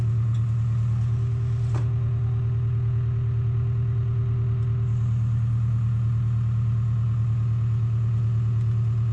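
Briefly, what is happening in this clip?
A large engine running steadily at constant speed.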